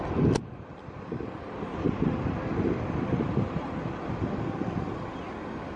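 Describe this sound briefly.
Wind buffeting the microphone over outdoor ambience.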